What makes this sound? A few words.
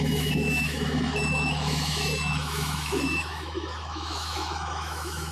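excavator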